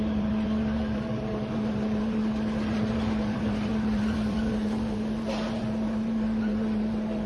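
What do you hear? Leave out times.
Engines of tracked amphibious assault vehicles running in a ship's enclosed steel well deck.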